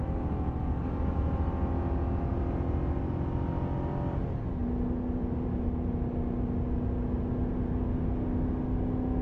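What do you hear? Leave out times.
Chevrolet Silverado 2500HD's 6.6-litre gas V8 under full throttle while towing a travel trailer, heard from inside the cab as the truck accelerates hard.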